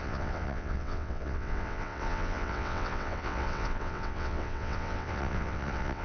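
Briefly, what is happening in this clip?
Motor vehicle driving steadily along a dirt forest track.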